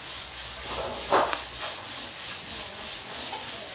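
A faint hiss that pulses evenly about twice a second, with one short noodle slurp about a second in.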